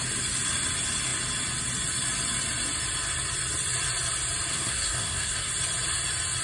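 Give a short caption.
Shop compressed air rushing through a venturi-type cooling-system vacuum refill tool, a steady hiss as it pulls a vacuum on the engine's cooling system.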